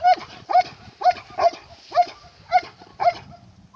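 Belgian Malinois barking steadily, about two barks a second, at a helper standing in the blind: the bark-and-hold of protection training after a blind search. The barks pause briefly near the end.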